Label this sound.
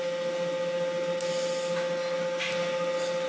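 electrical hum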